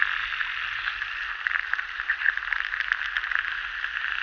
Anykščiai, Lithuania, river Sventoji through hydrophone
River Sventoji - underwater listening with hydrophone.